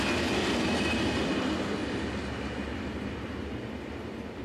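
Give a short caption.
Freight train of tank wagons behind an electric locomotive passing close by, its wheels running along the rails.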